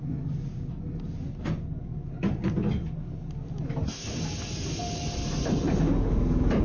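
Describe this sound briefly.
Tobu 8000-series electric train standing at a station platform with a steady low hum.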